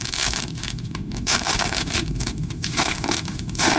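Foil wrapper of a Topps Flagship Collection baseball card pack being torn open by hand at its crimped seal: a run of short crinkling, tearing crackles, loudest about one and a half seconds in and again near the end.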